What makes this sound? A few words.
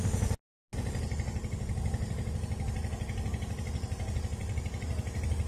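engine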